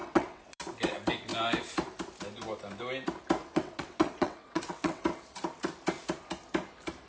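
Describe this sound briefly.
Kitchen knife chopping fresh parsley on a wooden cutting board.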